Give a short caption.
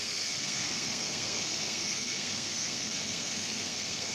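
Steel wire drawing machine running at speed.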